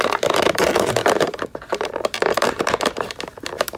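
Clear plastic blister tray crinkling and crackling in short, irregular clicks as hands twist and pull at a wire twist tie binding an action figure into it.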